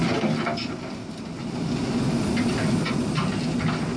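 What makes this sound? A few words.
excavator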